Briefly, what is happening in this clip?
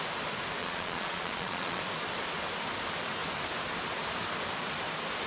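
Steady rush of a small stream issuing from a cave resurgence and cascading over mossy rocks.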